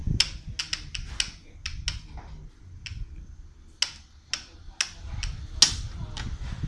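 Plastic bottle caps used as checkers pieces clicking against a wooden board as they are moved and taken. It is an irregular run of some twenty sharp clicks over a low rumble.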